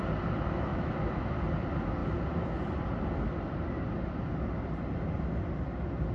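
Link light rail train running in the tunnel: a steady low rumble.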